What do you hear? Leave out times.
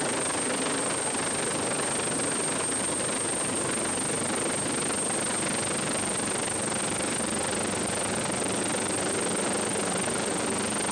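Coastguard search-and-rescue helicopter hovering close overhead: steady, loud rotor and engine noise that does not rise or fall, with a steady high whine running over it.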